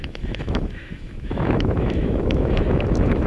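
Wind rushing over the microphone of a camera carried downhill on skis, with the scrape of skis sliding on snow; the rumble grows louder about one and a half seconds in. Scattered light ticks sound over it.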